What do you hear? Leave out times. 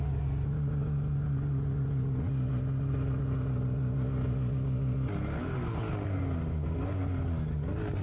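A 2024 Polaris 9R snowmobile's two-stroke engine, heard from the rider's seat while riding in deep powder.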